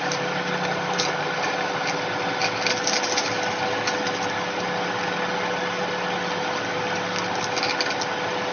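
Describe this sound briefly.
Induction cooktop running with a steady hum under a frying pan of oil and batter, with faint sizzling from the pan.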